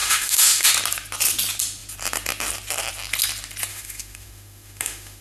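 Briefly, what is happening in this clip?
Crinkling and tearing of the plastic wrap on a Kinder Joy toy capsule, handled and peeled open by hand. It comes in irregular rustling bursts.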